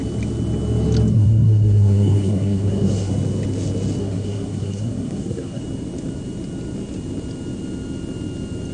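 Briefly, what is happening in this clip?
Steady low road rumble beside a highway.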